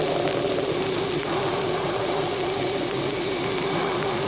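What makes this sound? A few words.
rocket engine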